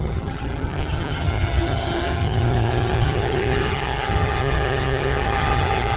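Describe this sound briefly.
SAB Goblin Black Thunder 700 electric RC helicopter spooling up.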